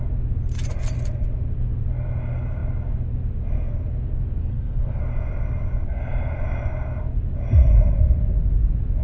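A run of slow, breathy gasps, about six drawn breaths, over a low steady drone. A short sharp noise comes about half a second in, and a deep low swell about seven seconds in.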